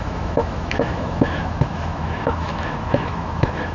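Homemade wooden hand tamper (a 4x4 nailed onto a 2x4) lightly striking cold-patch blacktop in a driveway pothole. About nine short knocks come at roughly two a second, unevenly spaced, compacting the patch so it bonds to itself.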